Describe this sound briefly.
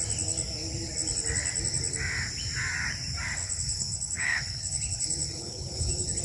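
High-pitched insect chirring, pulsing steadily throughout, with groups of harsh animal calls now and then and a constant low rumble underneath.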